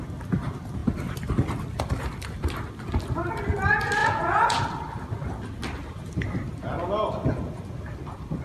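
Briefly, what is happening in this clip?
Hoofbeats of a ridden horse going around an indoor arena on soft dirt footing, a run of repeated dull strikes.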